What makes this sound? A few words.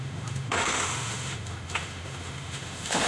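falling tree top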